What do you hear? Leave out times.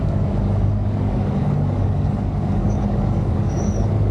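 Motor vehicle engines running steadily, a low drone whose pitch shifts a little.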